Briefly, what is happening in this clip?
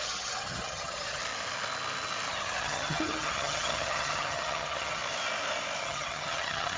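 Handheld power drill running steadily under load as it bores into a wooden dock post and its 2x6 bracing.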